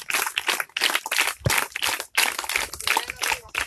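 A group of people clapping, an irregular patter of many claps.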